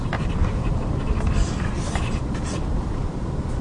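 A steady low rumble of background room noise, with a few faint scratchy sounds about one and a half to three seconds in.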